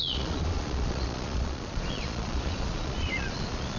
Soundscapes > Nature
Soundscape of the wetland El Yeco in Chile, Mirasol Beach. Recorded with: Tascam DR100 MK-II , Built in stereo microphones.